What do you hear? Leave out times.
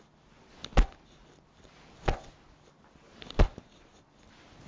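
Open hands slapping the top of the shoulders in turn as the arms swing across the body, a self-massage by striking.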